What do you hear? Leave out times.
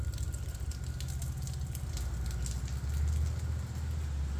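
City street traffic in the rain: a steady low rumble of vehicle engines.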